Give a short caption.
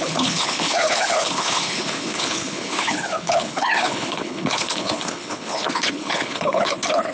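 Oil sizzling as soya chunks fry in a kadhai. The sizzle starts suddenly and slowly dies down.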